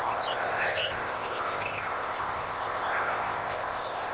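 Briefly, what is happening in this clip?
Small birds calling over a steady rushing background noise: scattered runs of quick, high chirps and ticks.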